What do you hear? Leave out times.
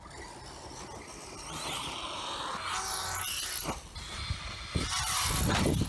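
Kyosho DBX VE 4WD brushless RC buggy being driven: a high whine from the electric motor and drivetrain that swells and fades with the throttle.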